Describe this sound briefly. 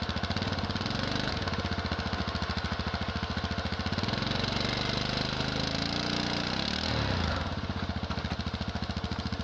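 Yamaha Rhino 700 side-by-side on snow tracks, its single-cylinder engine revving up and down as it is driven through deep snow.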